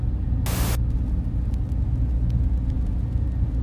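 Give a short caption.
Steady low rumbling drone of machine-room ambience.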